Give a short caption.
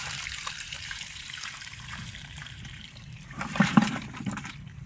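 Water trickling and dripping from a plastic-bottle fish trap wrapped in wet water weeds as it is handled. Several sharp clicks and knocks sound against it.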